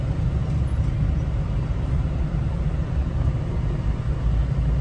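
Steady low rumble heard inside a car crawling in a traffic jam: the car's own engine and the surrounding traffic.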